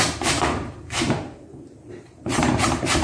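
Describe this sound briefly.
Raw beetroot being grated on a flat metal hand grater: two runs of quick scraping strokes with a short pause between.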